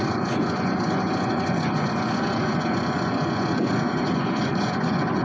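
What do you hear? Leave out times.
Small pump motor of a swirling-glitter snowman lamp running with a steady whir.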